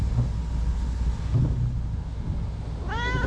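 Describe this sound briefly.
A stray cat meowing repeatedly while being petted.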